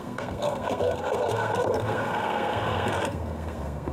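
An old desk telephone being handled: a run of irregular clicks and clatter as the handset is lifted and the dial is worked, then a steady mechanical whirr of about a second, like a rotary dial spinning back, that stops abruptly.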